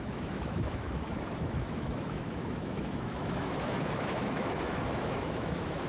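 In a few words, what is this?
waves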